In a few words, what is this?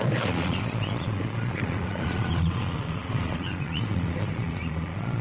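hoe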